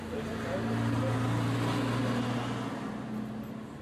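A road vehicle passing by: its engine hum and tyre noise swell up and fade away over about three seconds.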